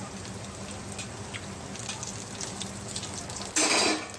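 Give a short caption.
Sabudana-potato vadas deep-frying in hot oil in an iron kadhai over a medium flame: a steady sizzle with scattered little crackles.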